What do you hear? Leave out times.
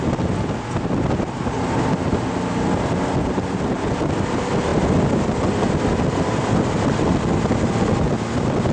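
1971 Porsche 911T's air-cooled flat-six engine heard from inside the cabin on a hot lap, its pitch rising and falling with throttle and gear changes over constant wind and road noise.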